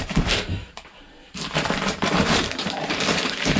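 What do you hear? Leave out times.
Fiberglass insulation rustling and crinkling as it is stuffed by hand through an opening into the cavity between a travel trailer's ceiling and roof, with scattered cracks and knocks. The handling stops briefly a few times.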